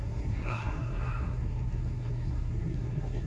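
A steady low rumble of a motor vehicle engine running nearby, at an even level throughout. A short voice call sounds about half a second in.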